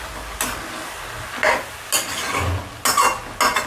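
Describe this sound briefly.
Steel spoon scraping and clinking against a metal kadai as chopped mustard greens are stirred and turned over, in a series of separate, irregular strokes.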